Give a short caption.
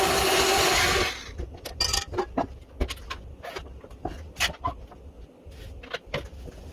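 Electric stand mixer running steadily at high speed, whipping eggs in its steel bowl.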